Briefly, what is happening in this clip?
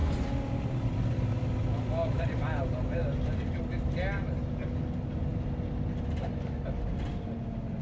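Diesel bus engine and drivetrain heard from inside the passenger cabin while the bus drives along, a steady low rumble with the engine note climbing and dropping several times as it speeds up and eases off.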